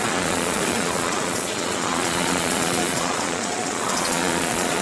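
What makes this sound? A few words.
rowing machine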